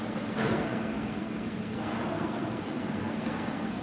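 Steady low hum of a hydraulic elevator's machinery, with a single knock about half a second in.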